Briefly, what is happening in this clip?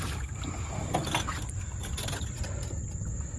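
Insects in the marsh grass giving a steady high-pitched drone.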